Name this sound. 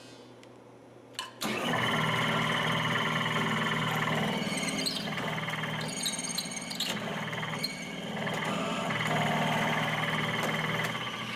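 power drill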